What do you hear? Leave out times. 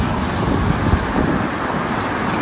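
Steady rush of wind on the microphone mixed with the hum of road traffic, with no distinct events.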